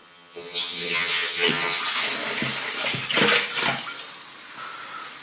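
Vinegar pouring from a narrow-necked ceramic bottle into an electric kettle, a steady splashing pour that starts about half a second in and trails off near the end.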